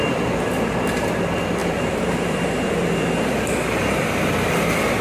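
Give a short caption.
Steady room noise, a low hum and hiss, with a few faint crackles of crispy fried pork belly skin being torn apart by hand and bitten into.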